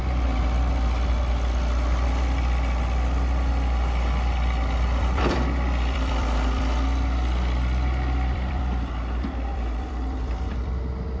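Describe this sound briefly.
Diesel engine of a Kobelco SK100-1 hydraulic excavator running steadily at work, its pitch shifting now and then as the load changes, with a few faint knocks.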